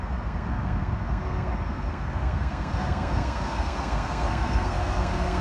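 Union Pacific diesel freight locomotives rumbling steadily as they approach and pass, getting a little louder toward the end. A steady higher-pitched whine joins the rumble about halfway through as the lead unit comes by.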